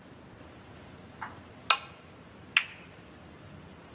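Snooker break-off: a soft click of the cue tip on the cue ball, then two sharp clicks of ball striking ball as the cue ball clips the pack of reds, in a quiet arena.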